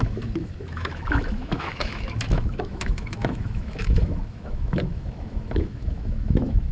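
Wind on the microphone and water lapping against a boat's hull, with scattered sharp clicks and knocks from gear being handled on the deck.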